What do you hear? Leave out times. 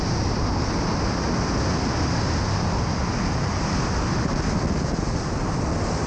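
Steady rush of freefall wind across a skydiving camera's microphone.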